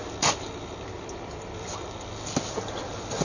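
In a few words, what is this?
footsteps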